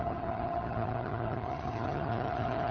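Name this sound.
diesel locomotive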